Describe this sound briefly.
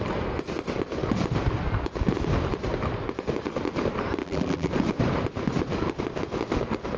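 Fireworks display.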